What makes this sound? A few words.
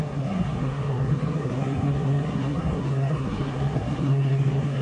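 car engine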